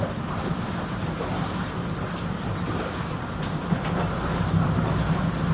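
Catamaran's engines running steadily under way: a low, even drone, a little louder in the second half.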